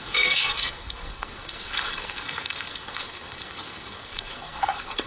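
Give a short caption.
Stone pestle pounding chillies and garlic in a stone mortar.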